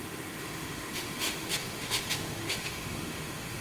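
Black marker pen scratching on paper: a quick run of about eight short strokes in the middle, faint.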